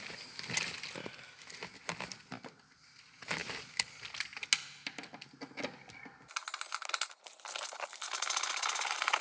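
Rustling and knocking of hands handling plastic interior trim, then a socket ratchet clicking rapidly as a nut is backed off; the sound stops abruptly near the end.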